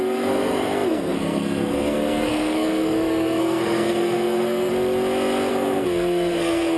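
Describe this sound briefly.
Grand Stock race car's engine heard from inside the cockpit at racing speed.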